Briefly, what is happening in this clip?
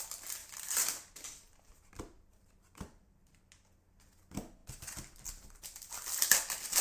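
Foil trading-card pack wrappers crinkling and being torn open by hand, with cards being handled and shuffled.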